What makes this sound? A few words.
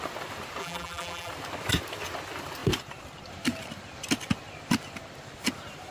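tool strikes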